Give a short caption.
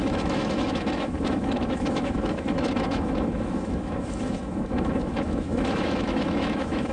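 Motor launch's engine running steadily at an even pitch, with wind noise on the microphone.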